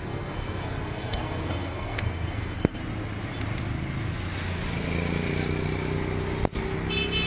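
Street traffic: a motor vehicle engine running, growing louder from about five seconds in, with two sharp knocks along the way.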